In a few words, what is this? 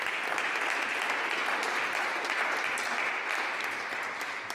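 audience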